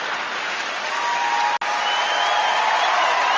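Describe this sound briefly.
A large audience applauding, with a few pitched cheers or whoops rising above the clapping.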